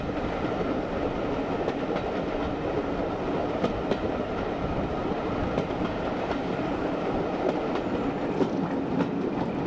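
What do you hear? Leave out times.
Heritage passenger train running behind a Class 26 diesel locomotive: a steady rumble with the clickety-clack of coach wheels over rail joints.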